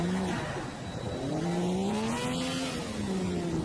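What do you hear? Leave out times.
Revving car-engine sounds that rise and fall in pitch.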